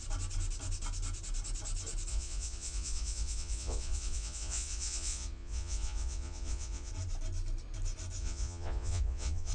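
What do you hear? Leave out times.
Light rubbing and scraping on a resin model kit's seam as filler is worked in and smoothed.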